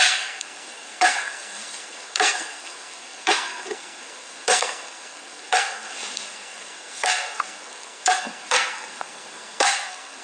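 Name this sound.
wood chopping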